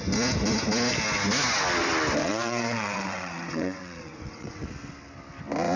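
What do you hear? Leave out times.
Suzuki RM125 two-stroke dirt bike engine revving up and down repeatedly as it is ridden.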